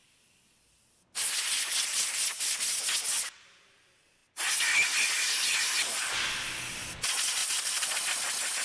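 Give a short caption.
Hissing blasts of compressed air from a blow gun, mixed with aerosol cleaner spray, cleaning an engine and gearbox.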